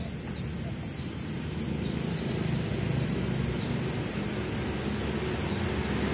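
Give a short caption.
A motor vehicle's engine running somewhere near.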